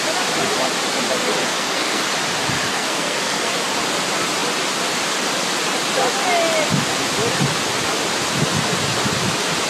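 A steady, even rushing noise, like running water, with faint voices in the background from about six seconds in.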